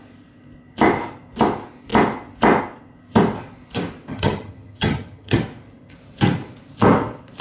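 Chef's knife slicing spring onions on a wooden cutting board. There are about fifteen separate cuts, roughly two a second, each ending in a sharp knock of the blade on the board.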